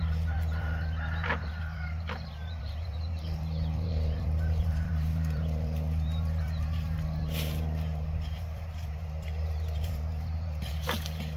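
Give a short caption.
A steady low drone from an engine or motor runs throughout.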